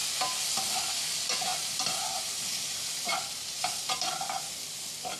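Halved mushrooms sizzling in a nonstick frying pan while a utensil stirs them through, scraping and tapping against the pan about eight times over a steady hiss.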